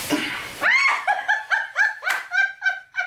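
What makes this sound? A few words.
laughter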